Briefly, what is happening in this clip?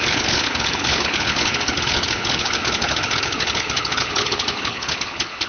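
Franklin air-cooled aircraft engine with propeller running on a test stand, its exhaust a fast, even stream of firing pulses.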